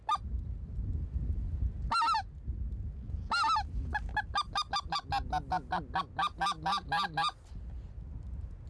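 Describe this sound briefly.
Goose call blown by a hunter to imitate greater white-fronted geese.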